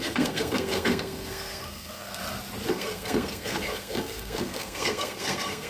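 A metal spatula stirring and scraping onions and ground masala as they fry in oil in a metal kadhai. The spatula makes repeated, irregular scrapes over a constant sizzle.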